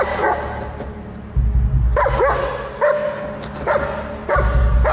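German Shepherd barking aggressively in quick bursts of one or two barks, about eight barks in all.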